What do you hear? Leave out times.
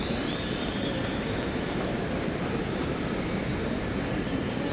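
A large arena crowd applauding and cheering at length, with shrill whistles rising over the clapping.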